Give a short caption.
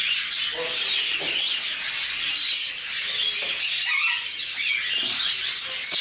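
Many caged parrots chirping and squawking at once: a dense, steady high chatter with a few louder squawks standing out.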